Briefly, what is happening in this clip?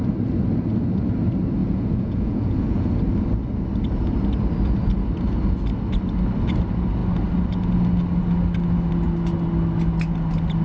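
Cabin noise of a Boeing 737-900ER rolling down the runway after landing: a loud, steady rumble of the wheels and CFM56 engines.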